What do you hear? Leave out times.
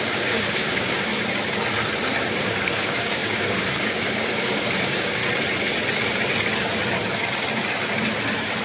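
Wet soybean peeling machine running steadily, a continuous mechanical sound with an even high hiss over it.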